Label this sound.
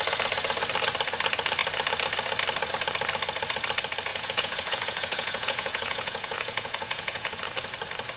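model steam engine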